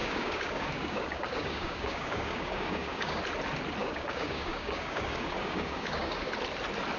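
Sea water washing and lapping against the rocks and concrete tetrapods at the water's edge: a steady wash with small splashes now and then.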